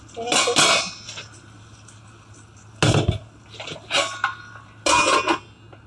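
Cookware clattering: a glass pot lid with a metal rim is handled and set down onto a wok. There are four clanks with a short metallic ring, about a second apart or more, over a low steady hum.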